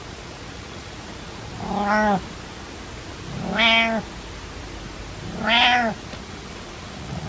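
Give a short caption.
Domestic cat meowing over and over.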